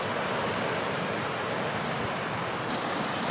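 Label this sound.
waterfall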